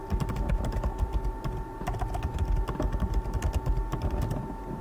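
Typing on a computer keyboard: a quick run of key clicks lasting about four seconds, then a couple of single clicks near the end, over a faint steady hum.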